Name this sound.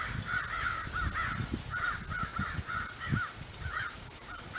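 crow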